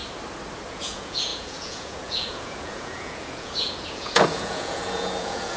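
Honda Forza 350's electric windscreen motor lowering the screen. It starts suddenly about four and a half seconds in and runs steadily for about a second and a half.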